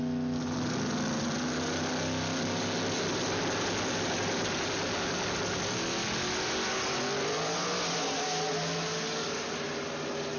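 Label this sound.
drag car engine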